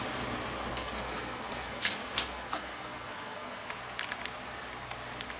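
Steady room noise, a hiss over a low hum, with a few short faint clicks and taps scattered through it.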